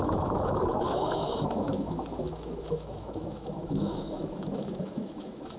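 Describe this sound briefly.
Underwater bubbling and gurgling in two bursts.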